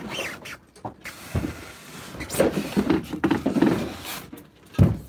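Rummaging through a freezer: irregular rustling and scraping of items being shifted about, with a few knocks and two sharp clunks near the end.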